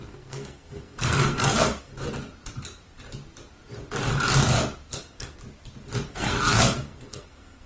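Codirom 2-in-1 chainsaw file sharpener (round file with flat depth-gauge files) scraping across the cutter teeth of a 3/8 Oregon saw chain, sharpening it: three main filing strokes about three seconds apart, with lighter scrapes between.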